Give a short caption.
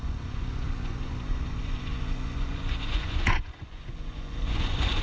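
BMW R1200GS Adventure's boxer twin accelerating up through the gears: the engine note rises and drops back at each of about four gear changes.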